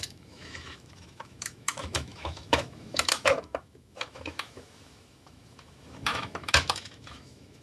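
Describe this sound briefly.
Glass headlamp lens and cracked plastic reflector being pried apart with a metal trim spreader tool.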